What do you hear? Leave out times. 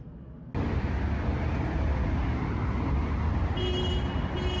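Low room tone.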